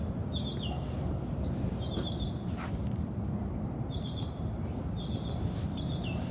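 A small bird chirping over and over, short calls that step down in pitch, roughly one or two a second, over a steady low rumble.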